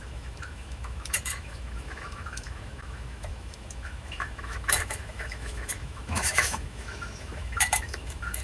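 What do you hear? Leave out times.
Sparse small metallic clicks and clinks as wire fan clips are hooked onto the fins of a CPU tower cooler's heatsink.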